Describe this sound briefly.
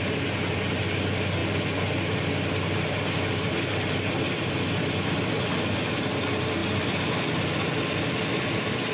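Heavy diesel engine of earthmoving machinery running at a steady, even drone.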